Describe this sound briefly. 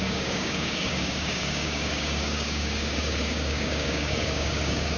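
Track-cleaning train running through behind a diesel locomotive.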